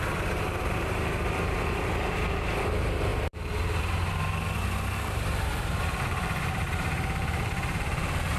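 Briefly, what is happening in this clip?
Small auto-rickshaw (tuk-tuk) engine running steadily, heard from inside the cab.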